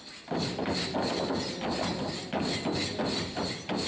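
Dancers' feet stamping on a stage in a folk dance, a run of sharp knocks in uneven groups of several a second, starting about half a second in.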